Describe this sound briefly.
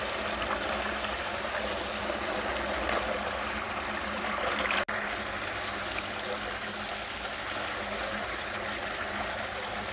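Water of a whirlpool rushing steadily as it swirls down a drain hole, with a steady low hum underneath.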